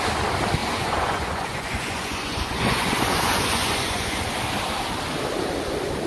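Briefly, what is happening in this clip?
Ocean surf breaking and washing, with wind buffeting the microphone.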